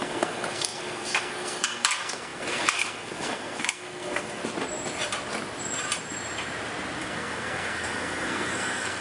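Workshop noise: a steady machinery drone with irregular knocks and clanks of tools and materials. It cuts off suddenly near the end.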